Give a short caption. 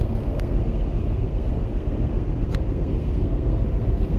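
Steady low rumble of a ship's machinery in a cabin, with a faint constant hum and a few light clicks.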